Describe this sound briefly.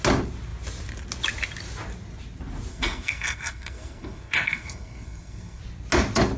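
Raw eggs being cracked open over a pot: several sharp knocks.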